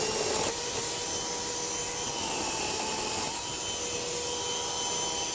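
Greenworks battery-powered chainsaw running steadily at speed and cutting through a log: a constant electric motor whine with the chain rasping through the wood.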